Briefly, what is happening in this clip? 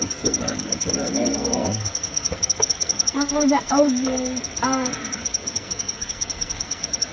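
Steady, high-pitched insect trill with a fast, even pulse, with faint voices now and then.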